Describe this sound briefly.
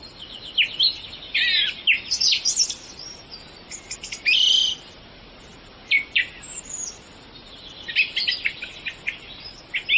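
Small birds chirping with short, varied calls and quick sweeping notes, coming in clusters on and off.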